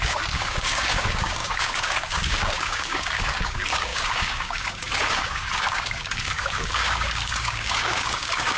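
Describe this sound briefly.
Water splashing and trickling as a wire-mesh fish trap is lifted and moved in shallow canal water, with water draining back through the mesh in uneven surges.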